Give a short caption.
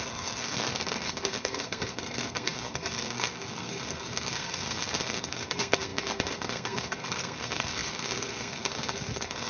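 Wire-feed (MIG-type) welder arc laying a bead on a steel bar.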